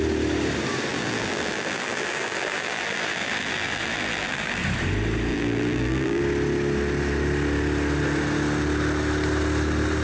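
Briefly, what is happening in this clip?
Motorboat engine running steadily at cruising speed.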